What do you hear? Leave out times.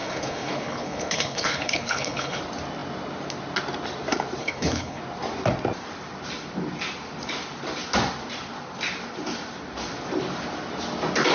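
A microwave oven's door knocks shut and its keypad beeps several times in quick succession; afterwards, a run of scattered clinks and taps of a utensil against a glass food container.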